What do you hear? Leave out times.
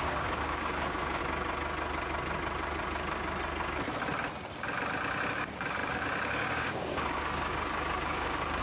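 Small electric motor of a homemade toy tractor running steadily.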